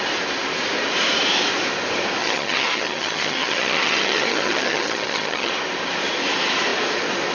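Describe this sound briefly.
Empty tank cars of a freight train rolling past.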